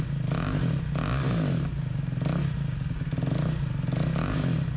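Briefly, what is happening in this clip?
2019 Husqvarna Svartpilen 401's single-cylinder engine running through an aftermarket mid pipe and a slip-on silencer with no baffle fitted: loud and bangy.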